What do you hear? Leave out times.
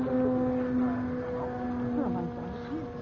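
Motor of a model airplane flying overhead, a steady humming drone that holds its pitch, with faint voices in the background.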